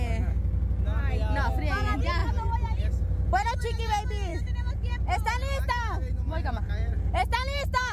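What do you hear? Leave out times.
Voices talking throughout over a steady low rumble.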